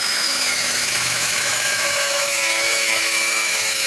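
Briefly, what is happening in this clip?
Angle grinder with a cutting disc cutting into the rusted steel rear chassis of a Land Rover Defender 110, a loud continuous grinding screech.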